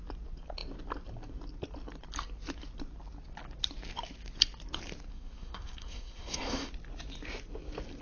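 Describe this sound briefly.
Close-miked biting and chewing of a soft cream-filled mochi cake, with many short, irregular mouth clicks and smacks.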